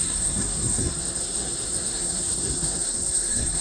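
Wind buffeting the microphone in uneven low rumbling gusts, over a faint steady hum from the Hubsan Zino Mini Pro quadcopter's propellers as it hovers a couple of metres away.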